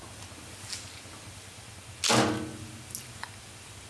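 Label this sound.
knife chopping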